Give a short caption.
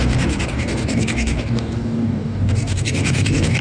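Cloth rubbing a motorcycle's aluminium piston by hand with polishing paste, in steady rubbing strokes broken by a few short pauses. The factory coating is being polished off the piston.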